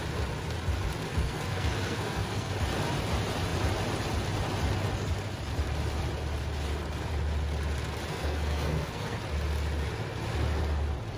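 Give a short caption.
Heavy rain pelting a truck's windshield and roof, heard from inside the cab.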